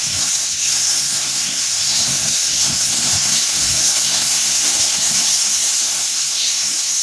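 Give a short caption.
Herd of goats moving across a grassy field, with soft irregular rustling and trampling in the grass under a steady high hiss.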